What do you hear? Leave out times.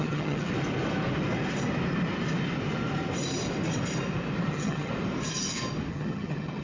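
A train hauled by a pair of Class 50 diesel locomotives with English Electric 16-cylinder engines passes.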